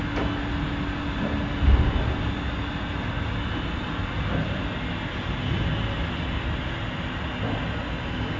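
Rhaetian Railway Ge 6/6 II electric locomotive turning on a depot turntable: a steady mechanical hum and rumble. A steady tone stops with a low thump about one and a half seconds in, and a few faint clicks come at intervals.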